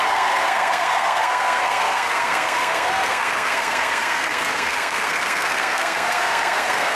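Large theatre audience applauding steadily, with a few held cheers rising above the clapping.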